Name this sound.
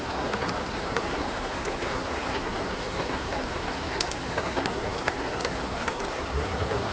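rain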